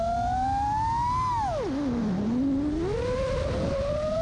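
FPV quadcopter's motors whining in flight, the pitch rising a little, then falling steeply about two seconds in as the motors spin down, and climbing back up a second later as they spin up again. A steady low rush runs underneath.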